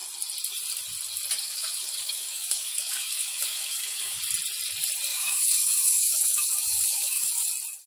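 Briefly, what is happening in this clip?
Sugar melting and caramelizing in a stainless steel pot.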